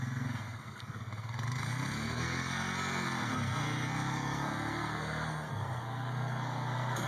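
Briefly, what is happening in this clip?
ATV engine driving past several times, its pitch rising and falling as it speeds up, passes and pulls away.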